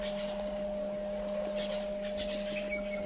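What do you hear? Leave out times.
A steady electrical hum with a pure tone, with short chirps of birds calling faintly now and then.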